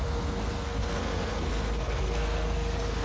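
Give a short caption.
Motorboat under way: the engine's low hum under the rush of its churning wake, with wind on the microphone.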